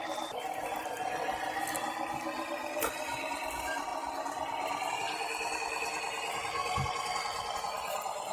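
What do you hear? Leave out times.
Scale RC Hino 700 dump truck's motor and gearbox whining, the pitch rising and falling as it pushes through mud and climbs a bank under a load of rocks.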